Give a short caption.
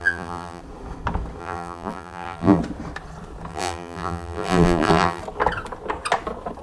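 Hand-cranked Amaze die-cutting machine rolling plates through, giving off irregular clicks and knocks.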